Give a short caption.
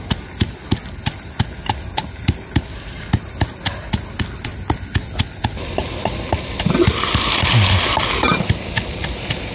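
Wooden pestle pounding in a mortar.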